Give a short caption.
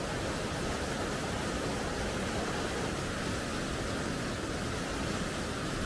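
Mountain stream rushing over rocks, a steady loud rush of water running high after days of heavy rain.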